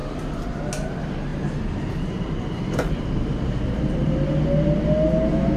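Tokyo Metro 02 series subway car running, heard from inside the car: the traction motors' whine climbs slowly in pitch as the train gathers speed, over a steady rumble from the wheels and track. Two sharp clicks come about a second and two and a half seconds in.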